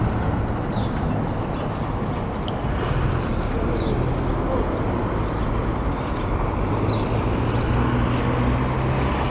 Berlin: Vermessungspunkt Maybachufer / Bürknerstraße - Klangvermessung Kreuzkölln ::: 28.04.2011 ::: 09:40
Berlin, Germany, 28 April 2011, 09:40